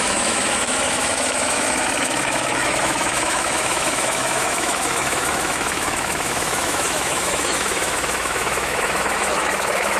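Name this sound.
helicopter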